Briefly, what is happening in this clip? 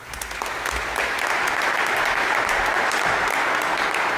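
Congregation applauding.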